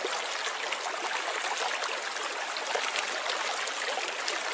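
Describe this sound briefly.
Steady rush of flowing river water, with a fine trickling, splashing texture.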